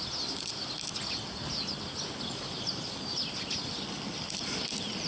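Small songbirds calling with many short, quick chirps, over a steady low rumble, with a few sharp clicks.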